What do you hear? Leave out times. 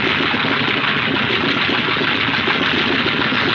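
Aircraft radial propeller engines running steadily and loudly on the ground.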